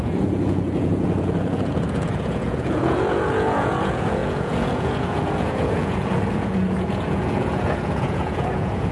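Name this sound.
car engine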